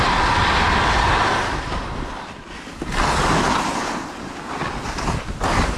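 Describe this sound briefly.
Wind buffeting the microphone of a head-mounted camera during a fast ski descent, mixed with skis scraping and hissing over firm snow; the rush swells and eases with the turns.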